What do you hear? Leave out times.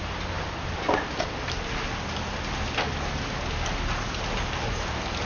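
Light drizzle falling on a wet concrete yard: an even hiss of rain with a few sharper ticks scattered through it.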